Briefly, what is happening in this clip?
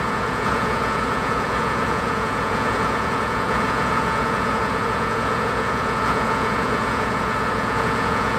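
Passenger ferry launch's engine running steadily, an even drone heard from on board.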